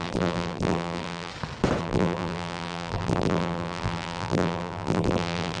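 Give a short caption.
Aerial fireworks display.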